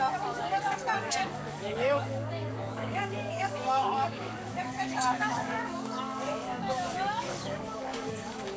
Feira, Cachoeira - BA, Brasil - Pássaro cantando na feira
Na feira, um homem pede para seu pássaro cantar.
In the free market, a man asks for your bird to sing.